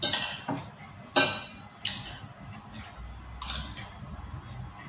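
Metal spoon and fork clinking and scraping on a ceramic plate while eating rice: a handful of short clinks, the sharpest about one and a half seconds in.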